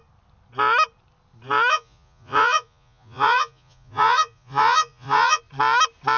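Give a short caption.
Handheld goose call blown by a hunter, loud and close: one long honk.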